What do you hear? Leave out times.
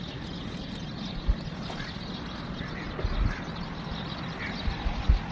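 Outdoor background: a steady low hum of distant traffic with scattered short bird calls, and faint clicks and rustles of a ribbon being wound around a wire hanger.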